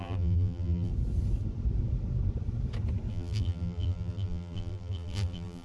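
Car cabin noise while driving: a steady low rumble of engine and tyres. From about halfway in there is a light, regular ticking of the turn signal, about two to three ticks a second.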